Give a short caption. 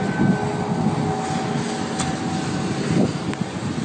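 Road noise heard from inside a moving car on a rain-soaked highway: a steady rush of tyres on wet pavement and wind.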